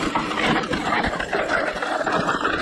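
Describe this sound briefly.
Giant Reign E+ e-mountain bike riding a rough trail: a steady rush of tyre noise with many irregular clatters and knocks from the bike.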